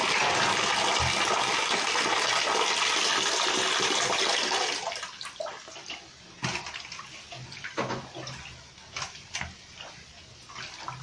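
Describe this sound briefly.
Tap water running steadily into a metal basin where halved green papaya is being washed and its seeds scraped out.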